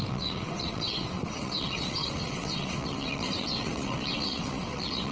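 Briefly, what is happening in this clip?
House sparrows chirping over and over, a steady run of short high chirps, above a low, even background noise.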